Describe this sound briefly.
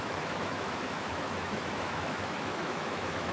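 Mountain valley stream rushing steadily.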